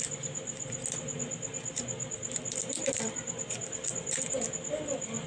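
Scattered light clicks and taps of small plastic phone parts handled between the fingers.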